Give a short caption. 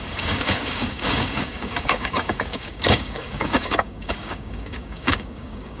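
Nylon fabric rustling as a sleeping bag is pulled out of its stuff sack and shaken out, with shoes shifting on loose stones and scattered sharp clicks and knocks.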